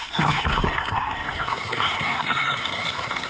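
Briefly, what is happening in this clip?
Underwater bubbling and gurgling of a scuba diver's air.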